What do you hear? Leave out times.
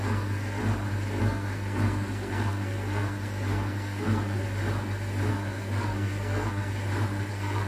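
Hotpoint WMA30 front-loading washing machine in its rinse: the drum motor runs with a steady hum while the drum turns the wet laundry in water.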